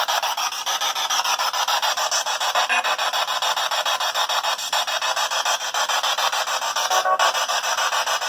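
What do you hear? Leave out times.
P-SB7 spirit box scanning through radio frequencies and playing through a small foam-covered speaker: a steady, harsh static hiss, thin with no bass, broken now and then by short chopped fragments of radio sound.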